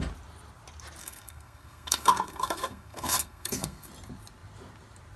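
Metal lid being screwed onto a glass mason jar: a few short scraping, grating sounds from the threads about one and a half, three and three and a half seconds in.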